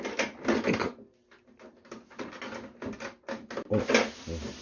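Hands knocking and rattling against the hard plastic cover of a Brother home sewing machine, a string of short clacks. From about four seconds in, a steady hiss with a low hum under it comes in.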